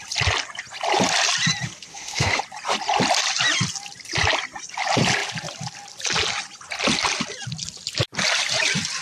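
Oars of a rowboat dipping and pulling through calm water, with splashes about once a second and water dripping off the lifted blade.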